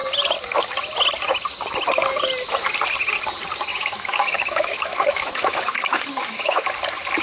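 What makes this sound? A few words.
water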